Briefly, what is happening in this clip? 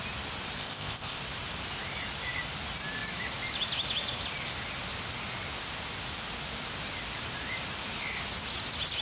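Several birds singing, with repeated high trills and chirps that come and go, over a steady rushing background noise.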